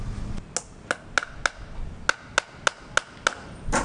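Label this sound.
hammer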